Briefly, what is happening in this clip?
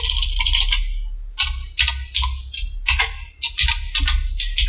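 Typing on a computer keyboard: a run of separate keystrokes at an uneven pace with short pauses, over a low hum.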